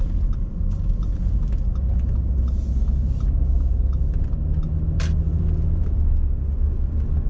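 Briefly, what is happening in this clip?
2008 Audi A6 C6 with its 2.4-litre naturally aspirated petrol V6, heard from inside the cabin while driving: a steady low engine and road rumble. A few short, sharp clicks come through it.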